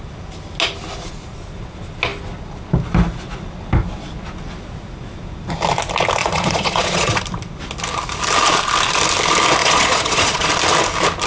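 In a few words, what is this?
plastic wrap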